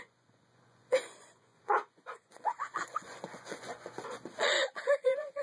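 A puppy making short breathy vocal sounds as it spins after and bites at its own tail, ending in a few short, pitched whimpers.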